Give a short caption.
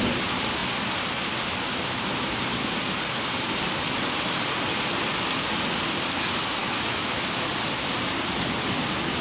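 Heavy rain pouring with a steady hiss.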